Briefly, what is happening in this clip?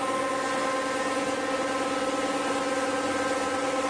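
Single-screw plastic pelletizing line (extruder with its motors and blower) running: a steady machine whine made of many evenly spaced tones over a noise bed.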